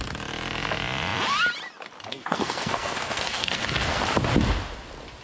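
A felled redwood going over: cracking and crashing through the surrounding small trees and brush, building to its loudest as it hits the ground about four and a half seconds in, then tailing off.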